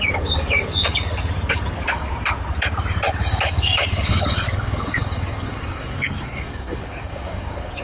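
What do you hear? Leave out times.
Outdoor street ambience.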